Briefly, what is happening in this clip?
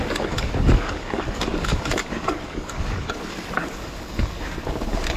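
Riding an enduro trail over rough ground.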